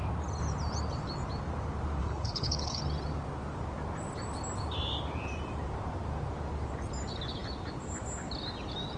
Birds of Corcomroe Abbey, Co. Clare, Ireland
spring birds near the abbey ruins
Munster, Republic of Ireland